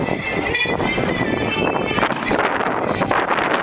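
Aerial fireworks bursting overhead, a dense run of bangs and crackles.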